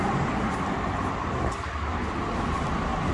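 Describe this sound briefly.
Road traffic noise from cars passing on a town street: a steady low engine and tyre rumble.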